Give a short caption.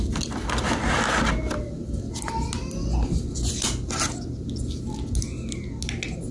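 A plastic car phone mount and its moulded plastic packaging tray being handled, making scattered clicks, rattles and scrapes.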